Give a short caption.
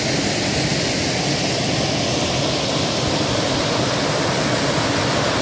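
Waterfall on a small creek, water pouring over a stepped rock ledge: a steady, even rush of falling water.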